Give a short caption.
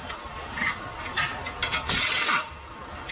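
Scattered metallic clicks and clinks of tools working on a car's front suspension.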